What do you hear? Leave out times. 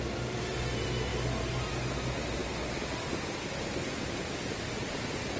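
Rain Vortex, a seven-storey indoor waterfall at Jewel Changi Airport, pouring in one heavy column from the roof opening into its basin, a steady even rush of falling water.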